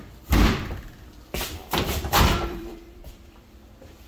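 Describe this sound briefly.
Kitchen cabinet and appliance doors being opened and shut.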